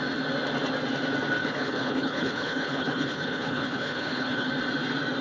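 Double-stack intermodal well cars rolling past, a steady noise of steel wheels running on the rails with a faint high tone coming and going.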